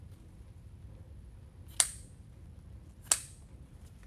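Scissors snipping through ribbon tails: two sharp snips, the first about halfway in and the second just over a second later.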